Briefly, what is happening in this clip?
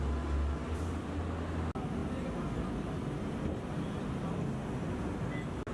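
Steady road traffic noise with indistinct voices.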